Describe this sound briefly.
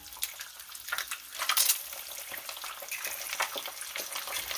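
Bacon and eggs sizzling in a cast iron skillet, a steady frying hiss. A few sharp knocks and clicks of utensils and eggs against the pan.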